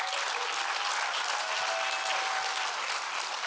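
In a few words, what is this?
audience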